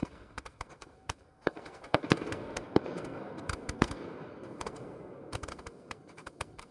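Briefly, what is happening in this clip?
Consumer fireworks firing from the ground.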